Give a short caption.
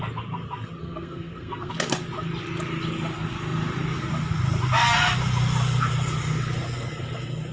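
Chicken calls.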